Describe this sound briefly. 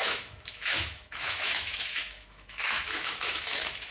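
Masking tape being peeled off a uPVC door and its lock, and the used tape scrunched up, in several short noisy bursts.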